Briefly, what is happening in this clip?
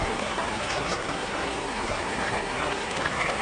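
Steady rush of water from a flowing mountain stream, with brief louder splashes now and then.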